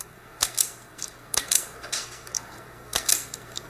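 Hand wire-stripping tool clicking as the ends of the amp wires are stripped: three sharp clicks or close pairs of clicks, about a second and a half apart.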